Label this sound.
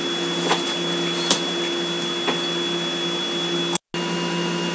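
hum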